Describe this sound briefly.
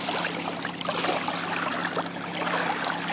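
Small wavelets washing in over sand at the water's edge as the tide comes in: a faint, even wash of water with small scattered ticks.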